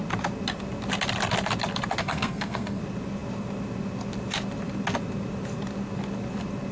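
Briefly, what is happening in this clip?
Typing on a computer keyboard.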